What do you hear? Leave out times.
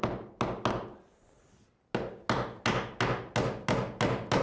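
Hammer driving a nail through a window's nailing flange into the wall sheathing to tack the corner.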